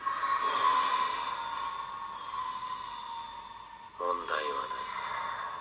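Soundtrack of an anime episode: a steady, high, eerie held tone swells in sharply just after the start and slowly fades. About four seconds in, a character's voice begins speaking over it.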